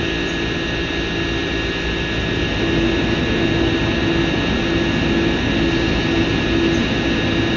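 Quadcopter drone's motors and propellers whining steadily over a hiss, with several fixed pitches; the lower pitch begins to pulse and the sound gets a little louder about three seconds in.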